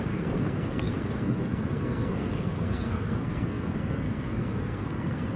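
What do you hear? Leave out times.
Open-air ballpark ambience.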